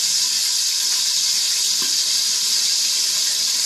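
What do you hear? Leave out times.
Steady hiss from a gas stove with a covered wok of pinakbet cooking on the flame, with a few faint knocks.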